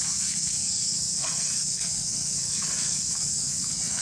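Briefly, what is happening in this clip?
Water buffalo grazing on wet grass, with short crisp clicks of grass being torn and chewed, over a steady high insect drone.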